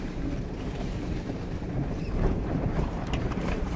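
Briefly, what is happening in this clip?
Jeep Grand Cherokee WJ heard from inside the cabin while it drives a rough, muddy trail: a steady rumble of engine and tires with frequent knocks and rattles as the body and suspension go over bumps.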